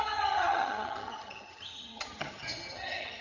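Badminton play in a large, echoing gymnasium. A drawn-out call falls in pitch at the start, then two sharp racket strikes on a shuttlecock come in quick succession about two seconds in, with fainter voices from other courts.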